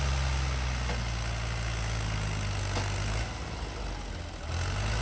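Diesel farm tractor engines running steadily, easing off for about a second past the middle and then picking up again.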